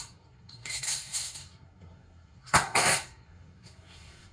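Utensil scraping and clattering against cookware in two bursts: one about a second in, and a louder one near three seconds.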